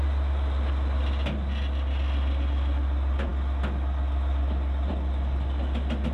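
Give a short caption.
Diesel shunting locomotive running under load as it hauls freight wagons along the track.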